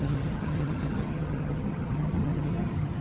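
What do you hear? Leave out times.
Road traffic going by: a steady low engine rumble from passing vehicles.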